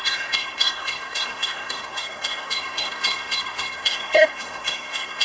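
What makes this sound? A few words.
crossing bell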